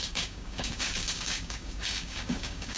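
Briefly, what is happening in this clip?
Gift wrapping paper being picked at, peeled from its tape and torn open, in scattered short crinkles and rips.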